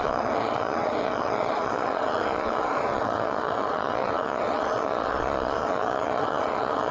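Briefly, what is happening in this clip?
Propane torch burning with a steady, unbroken hiss as its flame heats copper boiler end plates to red heat for annealing.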